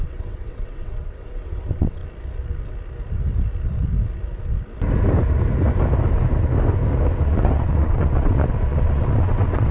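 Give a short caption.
Wind rushing and buffeting over the microphone of a bicycle-mounted camera as the bike rolls fast on asphalt.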